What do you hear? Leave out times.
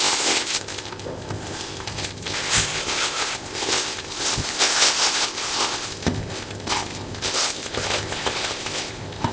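Plastic packaging and cardboard being handled during unboxing: irregular bursts of crinkling cellophane and rustling, scraping cardboard box flaps.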